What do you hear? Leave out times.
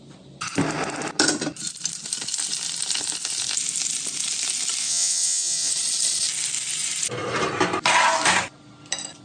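Kitchen prep sounds in quick succession: sharp knocks and clicks of a bottle, knife and food on a board.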